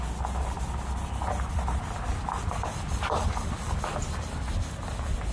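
A cloth strip pulled back and forth around the brass bell of a steam whistle, rubbing the metal in short irregular strokes, the loudest about three seconds in, over a steady low rumble.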